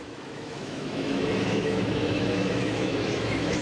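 Dirt super late model race cars' V8 engines running at racing speed, growing louder over the first second or so as the cars come closer, then holding steady and loud.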